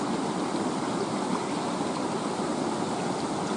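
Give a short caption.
River water rushing over rocks, a loud steady hiss.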